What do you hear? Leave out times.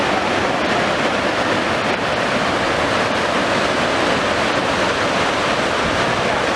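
Fast mountain river rushing over boulders: a steady, even rush of white water.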